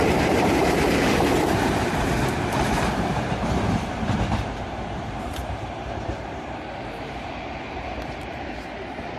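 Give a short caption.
A diesel locomotive hauling a rake of coaches passes through the station.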